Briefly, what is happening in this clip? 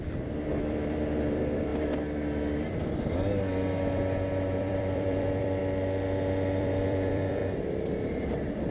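Vespa PK scooter's two-stroke single-cylinder engine running under way, heard close up with wind on the microphone. Its pitch holds steady between several sudden steps as it changes gear.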